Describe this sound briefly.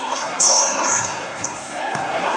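Basketball bounced on a hardwood gym floor during play.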